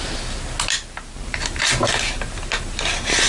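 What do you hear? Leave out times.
An AR-15 rifle being handled during reassembly: scattered sharp clicks and short rubbing and scraping noises of its parts as the receivers are fitted back together.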